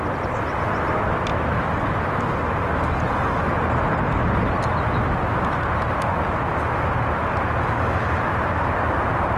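Steady outdoor background noise: a low rumble with a hiss over it, swelling slightly about halfway through, with a few faint ticks.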